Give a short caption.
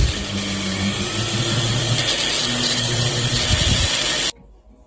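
A few sharp clicks.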